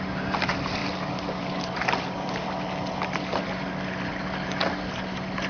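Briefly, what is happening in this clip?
Steady low hum of the boat's motor as it trolls, with scattered sharp clicks on top.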